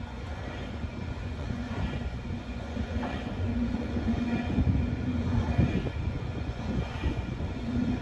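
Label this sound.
freight train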